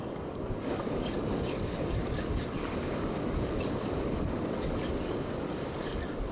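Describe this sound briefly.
Waves surging and washing over a rocky reef flat, with wind buffeting the microphone.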